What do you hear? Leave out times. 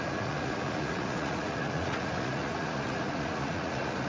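Tractor engine running steadily under load while a hydraulic boom-arm mower head cuts roadside grass: a loud, constant drone with a steady high whine over it.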